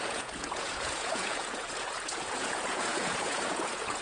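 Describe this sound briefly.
River current running over a shallow riffle, a steady rush of water.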